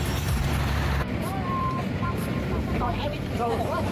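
A passenger train passing close by: a heavy low rumble that cuts off abruptly about a second in, then a quieter running noise with voices over it.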